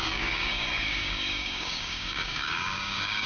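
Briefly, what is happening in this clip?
Motocross bike engines revving under race load, the rider's own bike closest, their pitch rising and falling as the throttle opens and closes, over a heavy low rumble.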